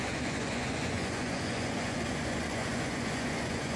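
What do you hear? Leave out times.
Creek water rushing over shallow rapids: a steady, even rush with no breaks.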